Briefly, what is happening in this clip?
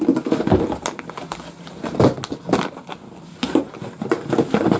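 Small metal cat-food cans knocking and clinking against each other and against a plastic storage bin as they are stacked in, in irregular sharp knocks.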